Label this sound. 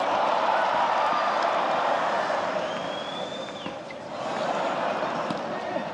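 tennis crowd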